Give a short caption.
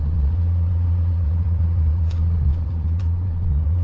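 Supercharged BMW E46's engine droning steadily, heard from inside the cabin while driving.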